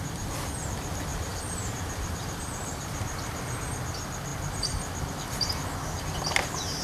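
Steady low rumble of wind and rubbing noise on the microphone. Over it runs a faint high chirp pulsing about five times a second, with a few short higher chirps, more of them near the end.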